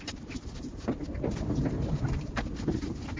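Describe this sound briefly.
Scattered light knocks and clicks, about eight, irregularly spaced, over a faint steady low hum.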